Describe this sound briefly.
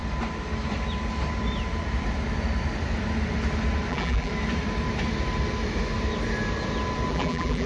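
A train running along the rails.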